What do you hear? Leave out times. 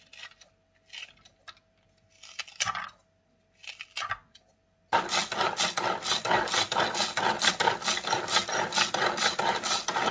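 Scattered clicks and knocks of handling.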